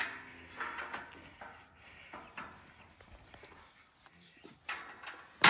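Steel squeeze chute rattling and knocking as the animal held in it shifts its weight, with a loud metal clang near the end.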